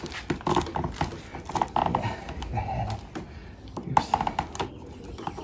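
Rope lacing of a nagado taiko being pulled tight through the rig: scattered light clicks, rasps and rustles as the cord slides over the dowels and a screwdriver pries it out against their metal sleeves.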